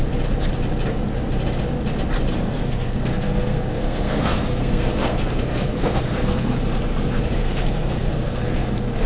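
A steady low hum with a constant hiss, under the light scratching and tapping of a pen writing on paper.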